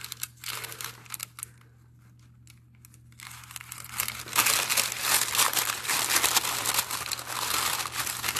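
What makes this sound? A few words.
paper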